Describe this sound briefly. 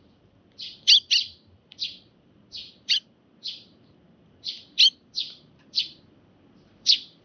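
Eurasian tree sparrows chirping.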